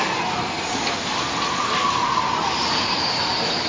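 Emergency-vehicle siren wailing, its pitch sliding slowly down twice over a steady background noise, with a higher thin tone coming in near the end.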